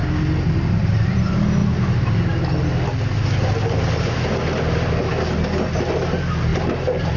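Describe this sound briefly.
Bulldozer's diesel engine running with a steady low drone and rough mechanical noise over it.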